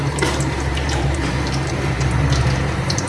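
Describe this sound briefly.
Sliced onions sizzling in hot oil in an aluminium pot.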